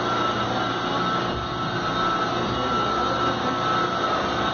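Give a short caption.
Handheld rotary car polisher running steadily, buffing the paintwork, with a constant high whine.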